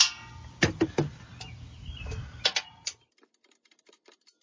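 Metal hand tools clank against the underbody: a sharp clank with a brief ringing, then a few more knocks. About three seconds in the sound drops away to faint, rapid clicking of a socket ratchet turning the 13 mm bolt of an exhaust hanger.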